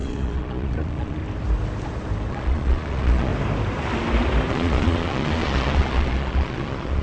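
Sea waves washing against a rocky shore, with wind buffeting the microphone; a wave washes in louder about halfway through.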